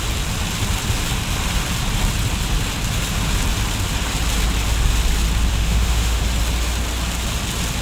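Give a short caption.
Heavy rain pattering on a car's roof and windshield, heard from inside the moving car, over a steady low rumble of engine and road noise.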